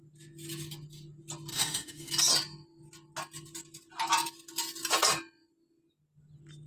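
A few short metallic clinks and scrapes over a steady low hum; the hum drops out for about a second near the end.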